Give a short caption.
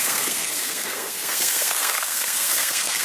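Wind rushing over the microphone of a camera carried by a skier going downhill, with the hiss and scrape of skis carving on packed snow, swelling and easing with each turn.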